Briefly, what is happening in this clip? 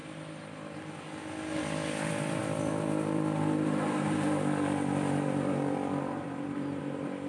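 A small engine passing by.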